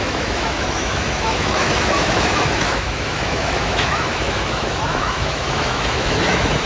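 Steady wash of small sea waves breaking on the beach.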